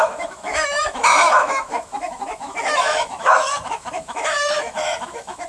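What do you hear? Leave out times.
Several chickens clucking continuously, with many short calls overlapping one another.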